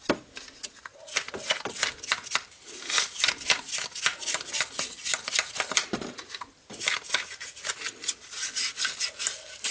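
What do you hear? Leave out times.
Rapid scrubbing strokes on the engine around the oil seal seat, washing off grime with white spirit, in bursts broken by short pauses.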